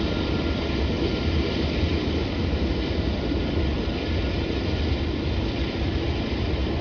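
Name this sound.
freight train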